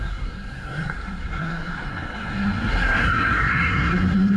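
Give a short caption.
Ski-Doo snowmobile engine running hard under load through deep snow, held at high revs.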